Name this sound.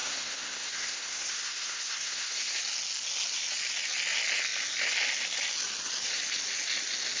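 hiss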